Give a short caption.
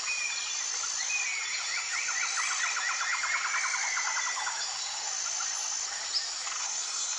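Outdoor nature ambience: birds chirping and trilling over a steady high-pitched drone.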